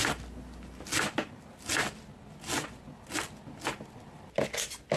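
Kitchen knife chopping garlic chives on a cutting board: single sharp strokes about one a second, then a quick run of several strokes near the end.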